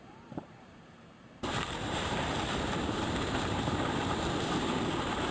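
After a quiet start, a steady noise starts abruptly about one and a half seconds in: a snowboard sliding and scraping over rock-hard snow while the camera rides along with it, with wind rushing over the microphone.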